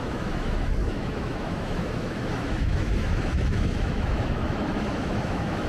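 Gulf of Mexico surf breaking on the beach as a steady wash, with wind buffeting the microphone in gusts, hardest about two and a half to three and a half seconds in.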